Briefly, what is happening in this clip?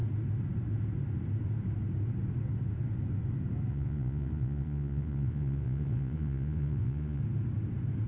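Steady low rumble inside the cabin of a Boeing 787-9 climbing out after takeoff: engine and airflow noise heard from a window seat over the wing.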